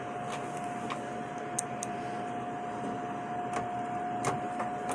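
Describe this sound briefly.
Handling noise from a computer power supply being fitted into a Dell GX280 desktop case.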